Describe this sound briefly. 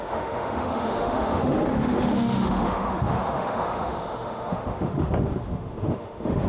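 Motorway traffic.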